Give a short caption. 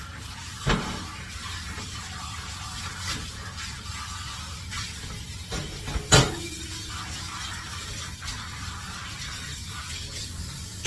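Hand-washing dishes under a running tap.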